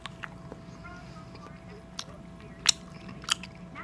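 Biting and chewing a red Twizzler licorice twist: a string of short, sharp clicks, about half a dozen, the loudest about three seconds in.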